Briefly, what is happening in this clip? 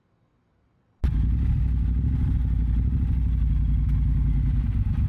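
A short quiet stretch.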